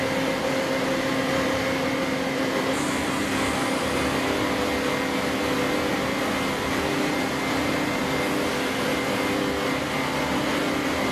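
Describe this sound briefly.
CNC grinding machine grinding the steps of a step drill: a steady machine hum with several held tones over a hiss.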